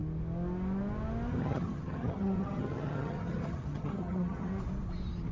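Mitsubishi Lancer Evolution VII's turbocharged 4G63T four-cylinder engine, built for alcohol injection and over 2 bar of boost, pulling hard at full throttle, heard from inside the cabin. The revs climb with a high whistle rising alongside, drop at a gear change about one and a half seconds in and climb again, then ease off to a steadier note a little past halfway.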